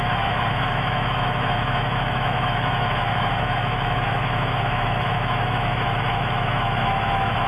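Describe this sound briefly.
Truck-mounted rotary snow blower running steadily as it bores into a deep snow bank and throws snow out of its chute: the truck's engine drones low under load, with a steady whine from the blower above it.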